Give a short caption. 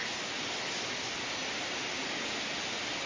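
High-pressure water jet from a pressure washer lance spraying onto a bare vehicle chassis and engine: a steady rushing hiss of water.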